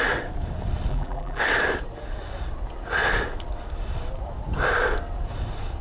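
A cyclist breathing hard while pedalling, a loud exhale about every one and a half seconds, over a steady low rumble.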